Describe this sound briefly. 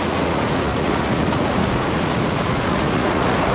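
Steady rushing tornado wind and storm noise from a film soundtrack.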